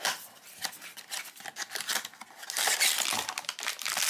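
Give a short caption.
A paperboard blind box being opened.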